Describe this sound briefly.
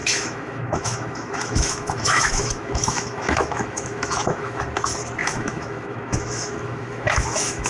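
Cardboard box inserts and dividers being handled and fitted into a packaging box.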